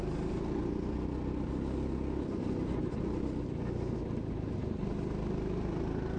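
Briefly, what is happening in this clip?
Go-kart running at speed through laps of a track, its motor note rising and falling with the throttle.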